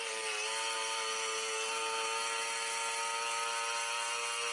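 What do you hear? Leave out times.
Die grinder running at high speed with a small cone-shaped bit, grinding the edges of a Briggs & Stratton engine block's cut-down cooling fins.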